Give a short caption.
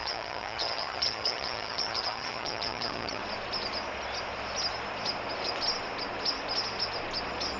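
Outdoor ambience.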